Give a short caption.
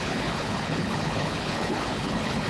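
Steady running noise of a moving Indian Railways passenger coach heard from inside, its wheels running on the track.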